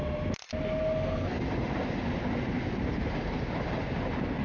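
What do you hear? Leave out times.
Passenger trains running through a station: a steady rail rumble.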